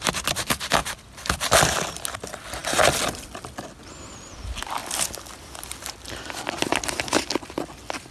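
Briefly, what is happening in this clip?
Plastic nursery bag being cut and torn away from a young fruit tree's root ball, crinkling and tearing in several spells with short pauses.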